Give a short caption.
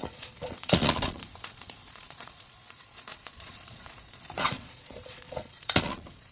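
Bamboo shoot wedges sizzling in oil in a nonstick frying pan.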